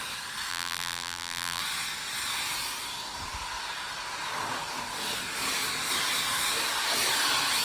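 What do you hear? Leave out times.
Garden-hose spray lance jetting plain water onto a car's bodywork, a steady hiss of spray and spattering water.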